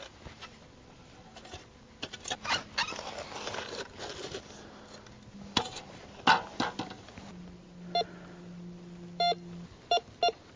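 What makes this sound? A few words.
metal detector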